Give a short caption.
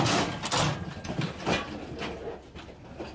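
Cattle being worked through a corral: irregular knocks and clattering.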